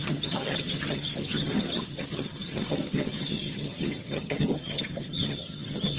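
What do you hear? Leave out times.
Goats lapping and slurping water from a plastic tub, a run of irregular small wet clicks.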